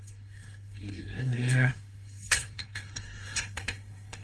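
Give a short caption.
Plastic frame of a fish net breeder clicking and knocking as its netting is fitted over it.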